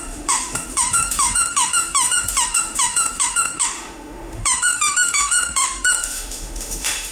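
Squeaker inside a plush dog toy squeezed over and over: a quick run of short falling-pitch squeaks, about three a second, then a brief pause and a few more.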